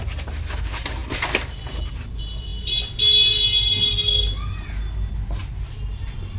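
A steady low rumble of background noise, with a shrill, horn-like tone sounding for about two seconds midway, the loudest thing heard.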